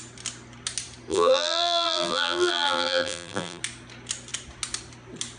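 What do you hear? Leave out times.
Ratchet tie-down strap being cranked tighter, its ratchet mechanism clicking in runs of quick clicks, with a man's voice crying out and laughing between the runs.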